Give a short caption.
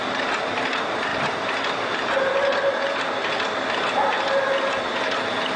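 Toilet-paper roll cutting machine running: a steady, dense mechanical clatter of rapid clicks, with a short tone rising out of it a few times.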